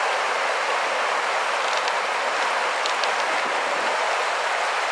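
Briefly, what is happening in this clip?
Silence.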